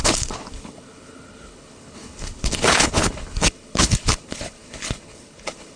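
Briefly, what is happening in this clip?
Handling noise from a handheld phone: rubbing, scraping and knocks against its microphone in three bunches of bursts.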